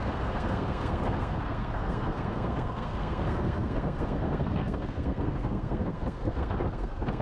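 Wind buffeting the microphone over the steady rumble of a Jeep driving on a dirt road. It starts abruptly a moment in.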